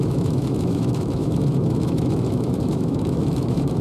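Steady road and tyre rumble inside the cabin of a Renault Zoe electric car at about 82 km/h on a wet road, with no engine note. Faint ticks of rain on the windscreen ride over it.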